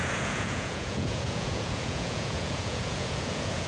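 Steady rush of the Zambezi pouring over Victoria Falls at peak flow, an unbroken wash of falling water, a little softer after about a second.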